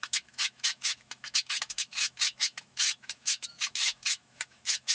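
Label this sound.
trowel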